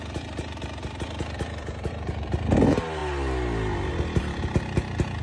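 Dirt bike engine running with rapid popping from the exhaust, blipped up in revs once about two and a half seconds in.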